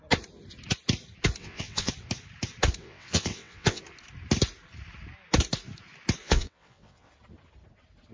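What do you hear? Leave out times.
Rifle gunfire from several shooters on a firing line.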